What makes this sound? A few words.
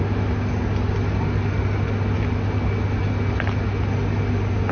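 background hum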